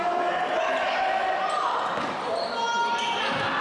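Basketball being dribbled on a hardwood gym floor, with voices calling out over the noise of players and spectators in the gym.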